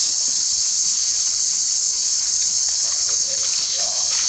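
A steady, high-pitched insect chorus drones on without a break.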